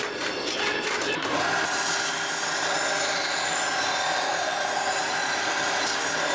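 A few clicks and knocks of small metal parts handled on a bench. Then, about one and a half seconds in, a benchtop belt sander (Cocraft HBD 500, 4 x 36 inch belt) grinds a small steel piece, a steady grinding noise over the hum of its motor, throwing sparks.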